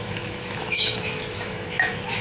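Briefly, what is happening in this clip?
A spoon clinking and scraping against a glass bowl while gram-flour batter is stirred, with a few sharp clinks among soft wet mixing sounds.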